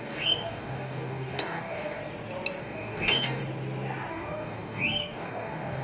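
A few light metallic clinks of small plasma-cut steel parts being handled, several close together near the middle. A short rising chirp repeats about every two seconds.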